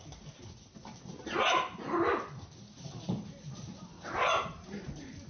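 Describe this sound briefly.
Young puppies barking in play.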